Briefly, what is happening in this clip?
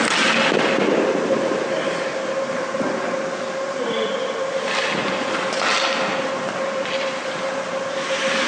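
Hockey goalie's skate blades scraping and carving the ice in short sweeps as he shuffles and pushes across the crease.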